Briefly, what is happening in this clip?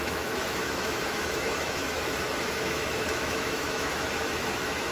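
Uttapam batter of semolina and curd sizzling steadily in ghee on a hot tawa, with a faint steady hum underneath.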